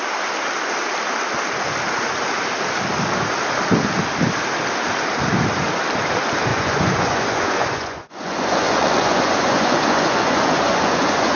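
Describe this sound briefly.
Steady rush of a rocky mountain river running over riffles and small rapids.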